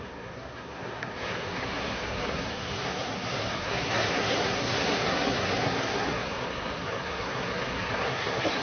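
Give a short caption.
Surf breaking and washing at a river mouth in heavy swell, with wind buffeting the microphone and the steady running of fishing-boat engines underneath.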